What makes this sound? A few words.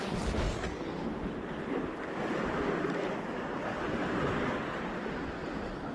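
ocean waves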